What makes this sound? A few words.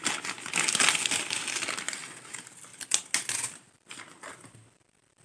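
plastic bag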